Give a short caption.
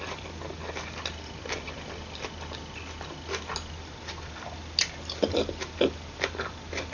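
A person chewing a mouthful of vegetarian sushi roll with the mouth closed.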